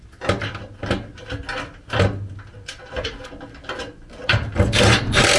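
Cordless drill-driver spinning in several short runs, the longest near the end, driving screws into a furnace's sheet-metal panel to mount a circuit board, among clicks and scrapes of the tool and metal being handled.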